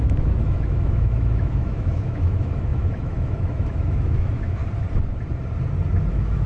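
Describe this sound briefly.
Cabin noise inside a moving shuttle minibus: a steady low engine and road rumble.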